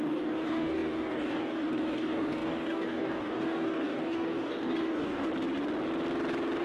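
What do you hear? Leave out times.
1975 Honda CB750's air-cooled inline-four engine running soon after a cold start.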